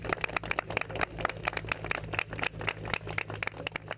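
A group of people clapping, many uneven claps, over a steady low drone.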